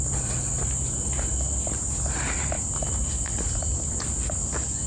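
Footsteps crunching along a dirt and gravel trail at a walking pace, over a constant high-pitched insect drone.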